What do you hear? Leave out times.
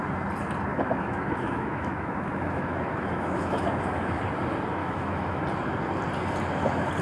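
Steady outdoor wind noise rumbling on the microphone, with a few faint clicks.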